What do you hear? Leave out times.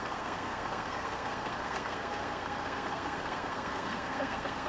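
Peterbilt 379 semi truck's Detroit Series 60 diesel engine idling steadily, heard close to the tractor.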